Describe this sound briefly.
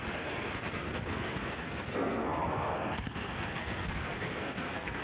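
Shortwave static and hiss from an ICOM IC-718 receiver as it is tuned up the 49-metre band between stations.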